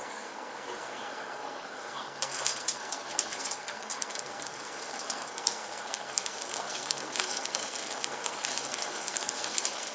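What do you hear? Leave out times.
Sweet shrimp heads sizzling and crackling in hot oil on aluminium foil in a frying pan.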